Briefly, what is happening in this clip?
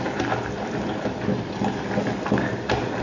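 Wire hand whisk beating an egg into thick melted chocolate and butter in a bowl: faint, wet stirring with light clicks of the wires against the bowl now and then.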